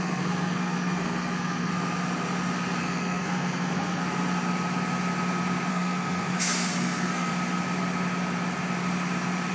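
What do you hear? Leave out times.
Diesel locomotive engine throttling up.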